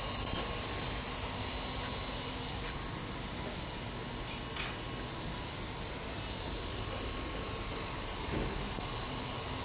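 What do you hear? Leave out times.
Electric motor driving a rotary vane pump on a test rig, running steadily with a high hiss and a faint whine.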